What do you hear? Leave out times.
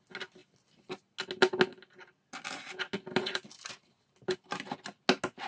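Plastic LEGO bricks being pressed and clicked together and set down on a hard tabletop.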